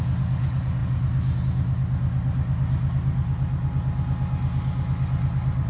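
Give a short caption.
GE diesel-electric locomotives in the mid-train helper set of a loaded coal train working at full throttle, a deep steady drone, with their wheels spinning and grinding on snowy rail as the stalled train fights to get moving up a grade.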